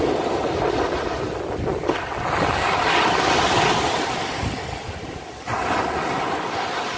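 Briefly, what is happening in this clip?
Small sea waves breaking and washing up a sandy beach.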